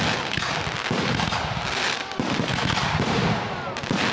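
Aerial fireworks display: a rapid barrage of shell bursts, about three sharp bangs a second over a continuous dense hiss of sparks.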